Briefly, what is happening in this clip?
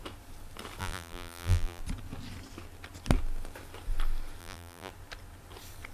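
Typing on a computer keyboard.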